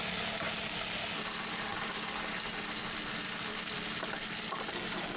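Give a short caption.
Ribeye steaks sizzling as they fry in butter in a pan, a steady hiss with a few faint clicks.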